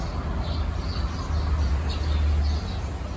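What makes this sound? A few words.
animal chirps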